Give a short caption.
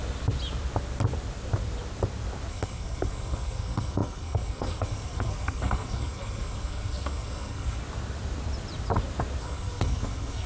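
A football being juggled.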